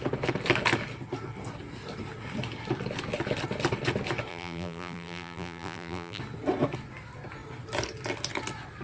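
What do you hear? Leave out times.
A whisk beating thick pancake batter in a glass bowl: quick clicks and scrapes of the whisk against the glass with a wet squish of batter.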